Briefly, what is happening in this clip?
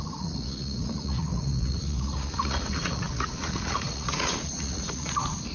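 Insects shrilling steadily high up, swelling now and then, over a low rumble.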